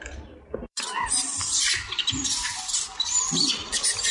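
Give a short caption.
Birds chirping in short repeated phrases over a steady low rumble.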